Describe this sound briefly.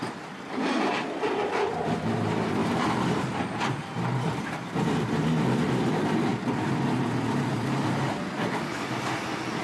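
Truck's diesel engine running unevenly as it manoeuvres.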